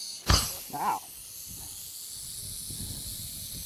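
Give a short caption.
A snake hissing, a long steady high hiss.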